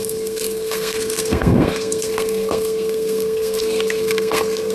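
A spoon stirring thick cream and beetroot purée in a plastic bowl: scattered soft clicks and taps of the spoon against the bowl, with a low thump about one and a half seconds in.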